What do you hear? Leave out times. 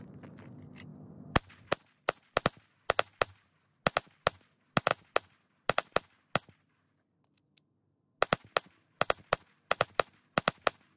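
Glock 44 .22 LR pistol fired in rapid succession.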